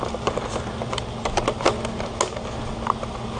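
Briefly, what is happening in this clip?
Scattered plastic clicks and knocks from a Panasonic Palmcorder camcorder and its battery being handled and fitted.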